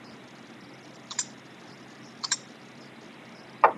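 Mostly near silence, broken by a few faint, sharp computer keyboard and mouse clicks: one about a second in, a quick pair halfway through, and one near the end.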